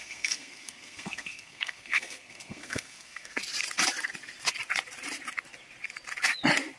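Shiitake mushrooms being snapped off a log by hand: faint, scattered short snaps and crackles, with the brush of ferns and dry leaves, a few louder snaps about two, three and a half and six and a half seconds in.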